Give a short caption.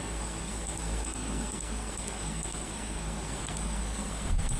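Computer mouse clicking: sharp, irregular clicks, many in quick pairs.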